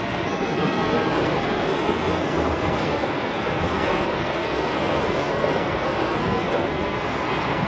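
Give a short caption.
Truck driving on the road: a steady engine hum.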